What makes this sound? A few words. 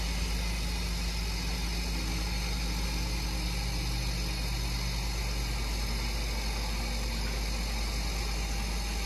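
diesel engine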